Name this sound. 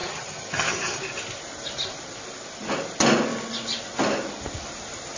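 deep frying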